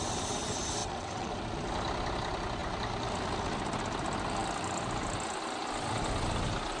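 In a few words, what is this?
truck engine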